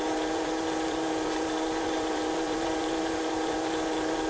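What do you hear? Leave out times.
Robinson R22 helicopter's engine and rotor drive heard in the cabin, a steady hum with one clear pitch and overtones above it, unchanging throughout.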